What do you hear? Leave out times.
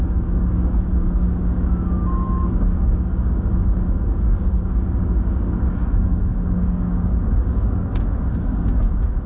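Road and engine noise inside a moving vehicle's cabin.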